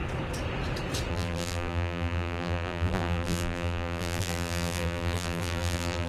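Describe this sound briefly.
Plastic-wrapped trading card packs and their cardboard box rustling and crinkling as the packs are slid out and handled, in scattered small ticks over a steady low hum.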